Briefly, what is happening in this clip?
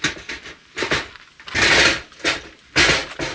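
Camping gear being rummaged and pulled out of a tightly packed storage space: an irregular string of knocks, thuds and rustles, with a few louder scraping bursts.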